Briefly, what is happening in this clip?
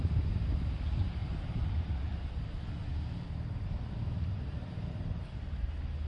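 Wind buffeting a phone's microphone.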